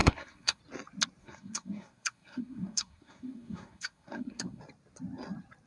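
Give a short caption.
A person chewing food with the mouth closed, close to the microphone.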